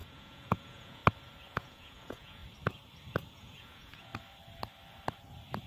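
Sharp knocks, about two a second, the first few loud and the rest fainter: short bamboo stakes being hammered into the ground.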